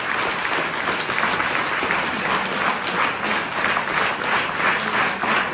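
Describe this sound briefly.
Audience applauding.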